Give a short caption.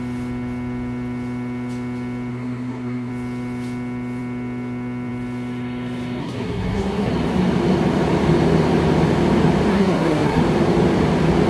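Inside a Fukui Railway 880-series articulated tram: a steady multi-tone hum of the car's electrical equipment.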